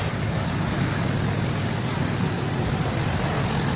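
Piston aero engines running at low taxi power: a steady drone with a fast low throb, from vintage propeller aircraft, a de Havilland DH.51 taxiing close by with a Douglas C-47 beyond.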